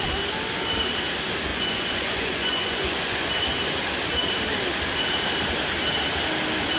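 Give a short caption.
Steady rush of a rocky jungle stream and its small waterfalls.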